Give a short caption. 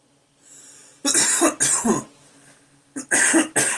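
A man coughing into his elbow from the cannabis smoke he has just inhaled.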